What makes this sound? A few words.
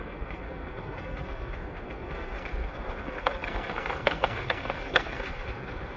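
subway train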